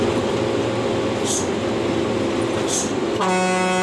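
Hino 500 truck's diesel engine running steadily, heard from inside the cab while driving, with a single horn blast about three and a half seconds in, lasting about half a second.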